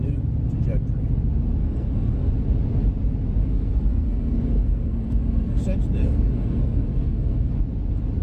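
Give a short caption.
Steady low rumble of a vehicle engine running, heard from inside the cabin, with brief snatches of a voice a few times.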